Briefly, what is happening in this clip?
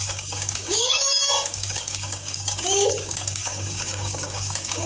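Wire hand whisk beating thick cake batter in a bowl: a steady, rapid ticking and scraping of the wires through the batter and against the bowl, over a constant low hum.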